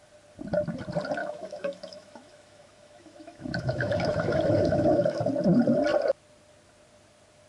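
Breath exhaled underwater, bubbling and gurgling as it is heard through an underwater microphone, at the end of a breath-hold. A short burst comes about half a second in, then a longer, louder stream of bubbles starts midway and cuts off suddenly.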